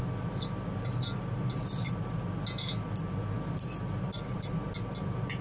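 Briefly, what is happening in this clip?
Metal fork and spoon clinking and scraping against a ceramic plate while gathering up noodles: many light, irregular ticks. A steady low hum runs underneath.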